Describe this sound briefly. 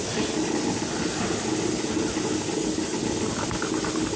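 Steady hiss of spraying or running water.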